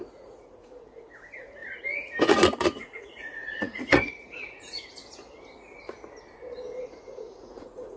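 Small birds chirping outdoors, with a brief clatter about two and a half seconds in and a single sharp knock just after four seconds, as parts are handled.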